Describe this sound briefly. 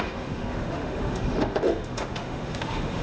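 Steady low rumble of a busy restaurant kitchen, with metal tongs clicking and clinking against a skillet several times as carrots are lifted out of it.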